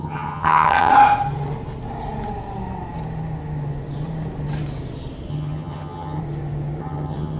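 A dog barks once, loudly, about a second in, followed by a faint steady low hum.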